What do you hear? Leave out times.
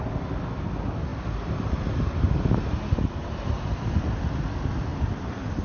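Street traffic noise: cars passing on the road close by, with wind buffeting the phone's microphone.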